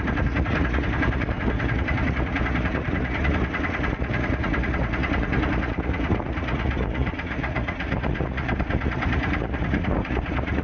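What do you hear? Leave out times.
Motorboat engine running steadily at an even speed, a continuous drone without pauses.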